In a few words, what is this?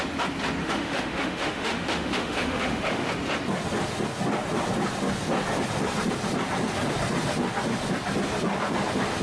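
steam locomotive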